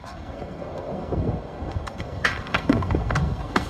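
Stunt scooter wheels rolling on concrete, a steady gritty rumble, with several sharp knocks and clicks in the second half.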